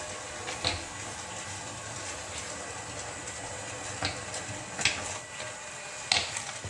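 Small electric drive motors of a homemade robot mop whirring steadily as it rolls across a tiled floor, with faint steady whining tones. A few sharp clicks and knocks are heard, the loudest two about five and about six and a half seconds in.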